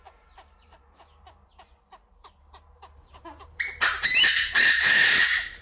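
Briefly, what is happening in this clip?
Chinese francolin calling.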